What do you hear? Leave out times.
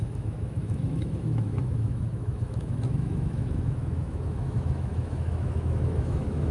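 Steady low rumble of road traffic.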